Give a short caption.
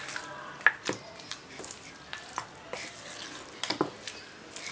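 A metal spoon stirring raw chicken pieces through a thick flour-and-egg marinade in a stainless steel bowl, clinking and scraping against the bowl at irregular intervals, some clinks ringing briefly.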